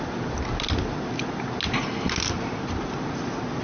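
A few faint, scattered clicks of a computer keyboard and mouse, about four or five over a couple of seconds.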